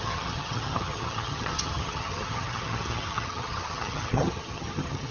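Cabbage bonda fritters deep-frying in hot oil in a kadai: a steady sizzle with scattered small crackles. A single dull thump sounds nearly four and a half seconds in.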